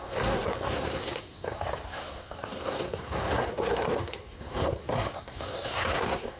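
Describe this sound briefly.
Dry grass, undergrowth and a bundle of large fresh leaves rustling and crackling in irregular bursts, with footsteps, as someone pushes through the brush carrying the leaves on her back.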